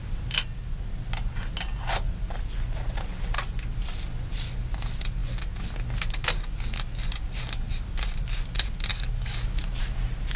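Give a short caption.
Irregular small metallic clicks and taps as a metal cylinder with a rubbery grip is handled and turned in the fingers, with a faint steady low hum underneath.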